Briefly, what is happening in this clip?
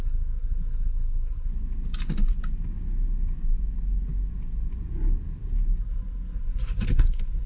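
Steady low rumble of a car heard from inside its cabin, with a few brief clicks and knocks now and then.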